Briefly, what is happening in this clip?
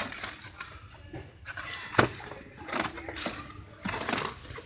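Action figure blister packs being flipped through and pushed aside by hand: irregular clacks and rustles of plastic and cardboard packaging knocking together, close to the microphone.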